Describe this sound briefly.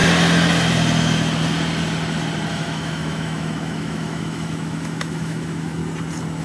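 A motor vehicle passing.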